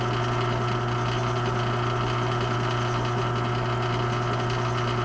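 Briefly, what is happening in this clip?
Steady mechanical hum of an air-conditioning unit running, with a strong deep drone and several steady higher tones that hold constant throughout.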